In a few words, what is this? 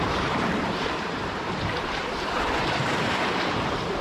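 ocean waves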